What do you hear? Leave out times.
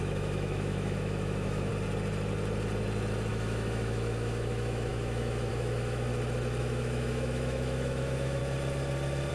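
Kawasaki Z900RS's inline-four running through its stock exhaust while cruising.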